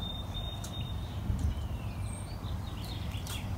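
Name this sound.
bird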